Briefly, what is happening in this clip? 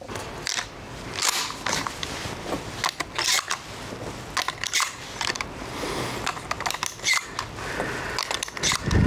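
A series of small metallic clicks from handling the shotgun.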